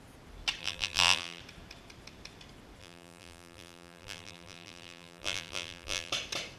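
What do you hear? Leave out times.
Paintball markers firing.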